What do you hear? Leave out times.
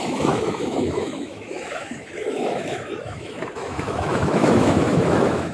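Choppy sea water sloshing and lapping at the boat, rising and falling in surges, with wind buffeting the microphone.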